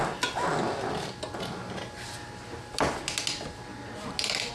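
Ratcheting torque wrench on a long extension clicking in short runs as it spins down and tightens a motorcycle's spin-on oil filter.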